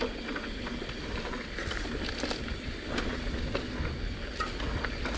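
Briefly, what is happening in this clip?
Mountain bike rolling along a dirt trail, heard from a camera on the bike: a steady low wind and tyre rumble, with scattered clicks and rattles from the bike and loose dirt under the tyres.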